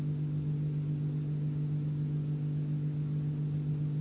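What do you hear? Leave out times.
A steady low hum made of a few held tones, the lowest one the strongest.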